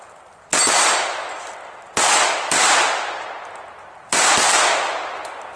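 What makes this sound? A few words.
pistol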